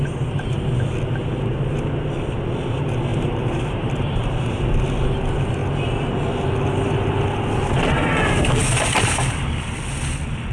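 Steady engine and road rumble of a car heard from a dash cam. About seven and a half seconds in comes a burst of several loud bangs and rattles, followed by a brief hiss.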